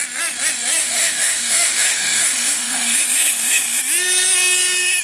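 Remote-controlled monster truck's motor whining, its pitch swinging up and down over and over as the throttle is worked, then rising to one steady higher pitch for about a second before cutting off near the end.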